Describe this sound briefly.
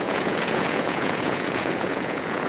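Loud, steady wind rushing over the microphone of a phone carried on a moving vehicle, mixed with the vehicle's road noise.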